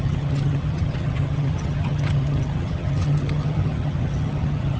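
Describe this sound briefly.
Steady low outdoor rumble of wind and distant vehicle noise.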